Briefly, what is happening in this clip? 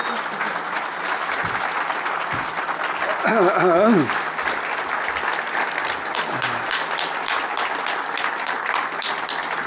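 Audience applauding steadily.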